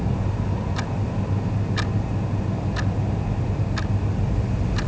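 A clock ticking faintly, once a second, over a low steady room hum.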